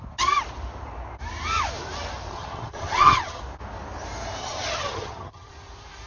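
A 5-inch FPV racing quad with 1805 brushless motors on 6S taking off and flying: its motors and propellers whine up and down in pitch in three quick throttle bursts, the loudest about two and a half seconds in, then a longer falling whine that stops about five seconds in.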